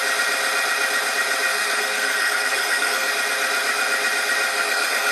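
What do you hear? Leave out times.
Oil film strength test machine running under load: its electric motor turns a steel ring through the oil bath while a weighted lever presses the test sample against it, giving a steady whine and squeal of metal rubbing through an oil film.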